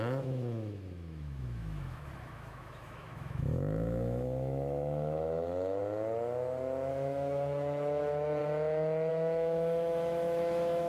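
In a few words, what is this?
car exhaust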